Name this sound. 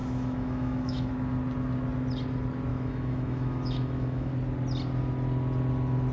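engine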